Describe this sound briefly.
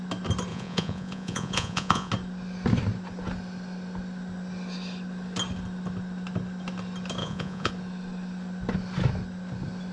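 Cooked potato chunks being spooned with a slotted spoon through a plastic canning funnel into glass jars: irregular knocks and clinks of the spoon on the funnel and of potato pieces dropping into the jars. A steady low hum runs underneath.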